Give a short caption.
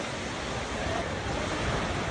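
Steady rushing roar as a multi-storey building's facade breaks away and crashes down in an earthquake, debris and dust pouring into the plaza.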